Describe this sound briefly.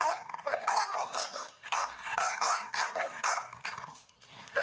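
Two chow chow puppies barking and growling at each other in rapid volleys of short, high yaps while squabbling over a treat.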